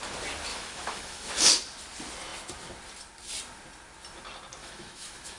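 Hands handling a steel floor jack while working its shipping pin loose: a few short scraping, rustling noises with small clicks, the loudest a sharp scrape nearly one and a half seconds in.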